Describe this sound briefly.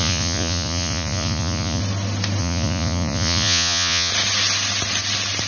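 Stir-frying in a nonstick wok: garlic and chilli sizzling in oil.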